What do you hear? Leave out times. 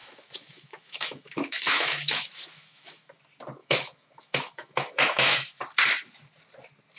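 Trading-card box and its plastic wrap being handled and opened by hand.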